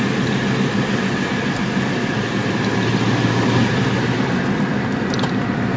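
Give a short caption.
Car engine running with tyre and road noise, heard from inside the cabin; the engine hum shifts in pitch a few times as the car slows and picks up speed. A few light knocks and clicks come through now and then.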